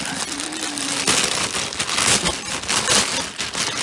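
Clear plastic bag crinkling and rustling as it is handled and pulled open, with louder crackles about a second in, at about two seconds and at about three seconds.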